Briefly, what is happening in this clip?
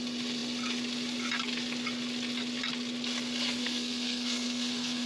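Shredded pork carnitas sizzle in a hot cast-iron skillet as they are tipped in and stirred, with a few scraping clicks.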